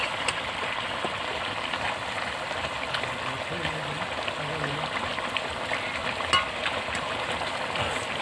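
Papad curry gravy simmering and sizzling in a metal kadai while a metal spatula stirs it, a steady hiss with occasional light clicks of the spatula against the pan.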